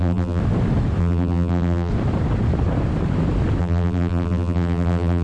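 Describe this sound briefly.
A car driving at a steady speed: a constant low rumble of road and wind noise, with wind buffeting the microphone.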